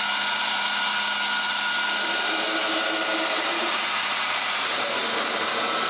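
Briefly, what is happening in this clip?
CNC router spindle running at speed while trimming a thermoformed plastic part: a steady high-pitched whine over hiss.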